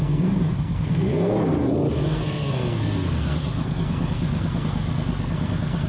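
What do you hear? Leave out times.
Sport motorcycle engine running under the rider at low speed.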